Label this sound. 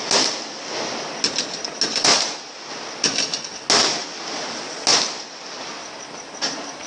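fireworks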